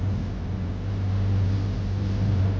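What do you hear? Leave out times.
A steady low hum over a steady hiss, unchanging in level, with no speech or sudden sounds.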